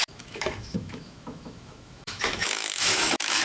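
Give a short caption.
Cordless ratchet running out the valve cover bolts on an LS V8.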